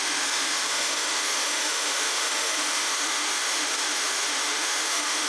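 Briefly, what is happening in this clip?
Festool TS 55 plunge-cut circular saw: a few quiet clicks and knocks.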